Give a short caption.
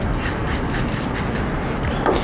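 A plastic bag and a hand rubbing and scraping on cardboard over a wooden table, with a couple of light knocks.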